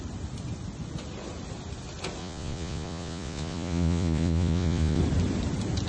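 Heavy storm rain and wind with a steady deep rumble, growing louder about three and a half seconds in.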